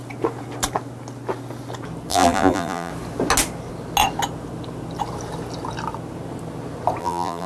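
A few sharp clinks and knocks of a glass beer bottle, then beer poured from the bottle into a glass for about the last two seconds, the pitch of the pour rising slightly as the glass fills.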